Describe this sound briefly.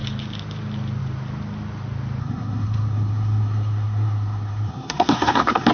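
A single sharp click.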